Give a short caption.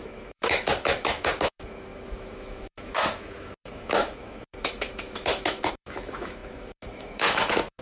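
Silicone pop-it fidget toys being popped: quick runs of five or six sharp clicks, in several bursts with short pauses between, plus a few single louder pops.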